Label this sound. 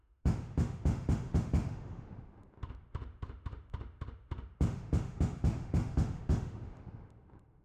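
fireworks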